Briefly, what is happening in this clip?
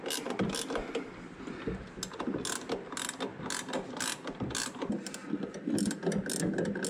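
Hand socket ratchet clicking in short, irregular runs as it is worked back and forth on a fastener.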